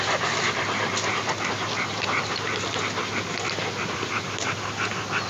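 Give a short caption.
Adult Shiloh Shepherd panting steadily and faintly.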